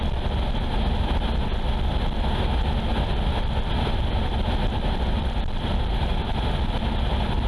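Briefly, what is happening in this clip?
Steady road and engine noise of a car driving along a highway, heard from inside the cabin: a constant low rumble with no separate events.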